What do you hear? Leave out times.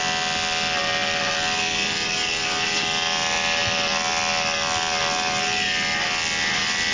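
Corded electric dog clippers running steadily with a high buzzing hum as the blade shaves a Maltese's coat down short, the tone shifting slightly as the blade moves through the hair.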